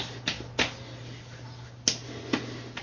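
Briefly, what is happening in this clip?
Hands patting aftershave onto a freshly shaved face and neck: about a dozen light, sharp slaps of palm on wet skin at uneven intervals, over a faint steady hum.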